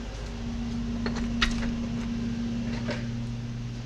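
A sliding glass door being opened and shut, a few light clicks and knocks over a steady hum. A second, lower hum joins about three seconds in.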